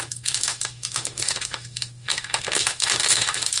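Foil pouch of Model Magic modelling compound crinkling and crackling in the hands as it is worked open, in quick irregular bursts.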